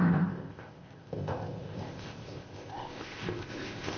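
A voice through a microphone trails off in the first half second. Then comes a quieter stretch of faint background voices, with one sharp knock just over a second in.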